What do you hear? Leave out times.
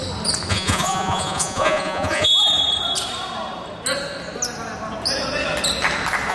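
A basketball bouncing on a hardwood gym floor amid players' shouting voices, echoing in a large hall.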